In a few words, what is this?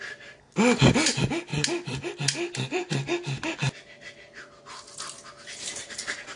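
person panting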